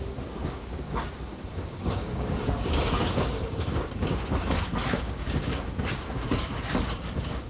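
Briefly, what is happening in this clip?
Hiroden 3950-series Green Liner articulated streetcar rolling slowly past close by, its wheels clacking over the track in a rapid run of clicks over a low rumble.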